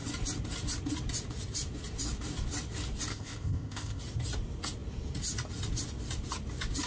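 Bristle paintbrush stroking chalk paint onto a piece of painted furniture: a quick, irregular run of faint brushing scratches.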